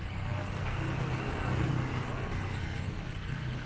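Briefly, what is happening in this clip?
Electric swing gate's motors humming steadily as the two metal leaves swing shut.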